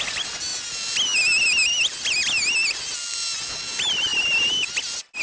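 Chainsaw sound sped up many times over by the time-lapse, heard as a high, warbling whine whose pitch wobbles and jumps up and down. The sound cuts out briefly near the end.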